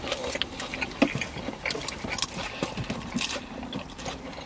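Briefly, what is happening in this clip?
Close-up eating sounds from two people: chewing, smacking mouth noises and bites, with irregular small clicks and crinkles from a paper burger wrapper and a fork in a cardboard salad box.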